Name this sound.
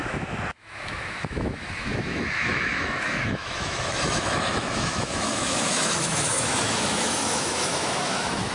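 jet aircraft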